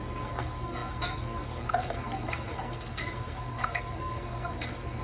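Silicone-coated whisk stirring a thickening milk-and-flour white sauce in an enameled cast-iron pot: soft wet sloshing with light, scattered ticks. A steady low hum runs underneath.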